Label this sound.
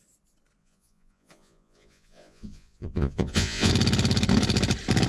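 impact driver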